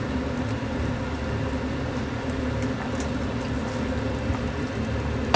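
Pot of chicken soup simmering uncovered on the stove, a steady low bubbling of broth. A single sharp knock comes near the end.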